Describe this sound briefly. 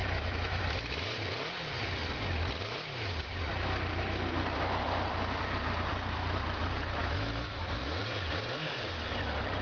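Honda Nighthawk 750's air-cooled inline-four idling steadily at about 1,200 rpm in neutral, heard close to its chrome muffler, warming up after a cold start.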